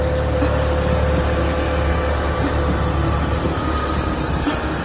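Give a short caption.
Honda ADV155 scooter under way uphill: a steady engine drone mixed with wind and road noise.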